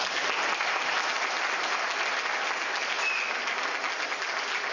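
Audience applauding, starting abruptly and thinning out near the end.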